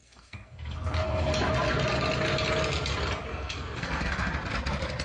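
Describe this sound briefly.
Steel floor jack rolled across a concrete garage floor.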